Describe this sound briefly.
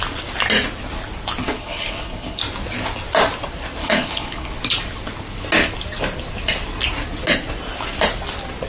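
Eating noodles.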